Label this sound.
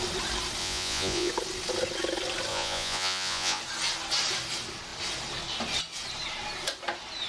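pouring liquid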